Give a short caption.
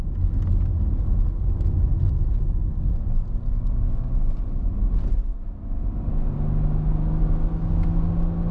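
Inside the cabin of a 2002 BMW 530d (E39) on the move: its 3.0-litre straight-six turbodiesel running over a steady low rumble of road and tyre noise.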